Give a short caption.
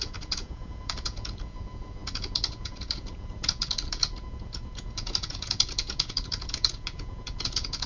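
Typing on a computer keyboard: irregular runs of quick keystrokes with a few short pauses, over a low steady hum.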